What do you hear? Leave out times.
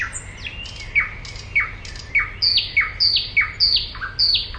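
A small songbird chirping and trilling: quick runs of short, sharp, falling high notes, with a couple of brief buzzy phrases, heard faintly.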